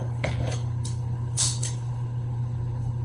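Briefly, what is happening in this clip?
A cockatoo's beak nibbling, heard as a handful of short, crisp snips and clicks.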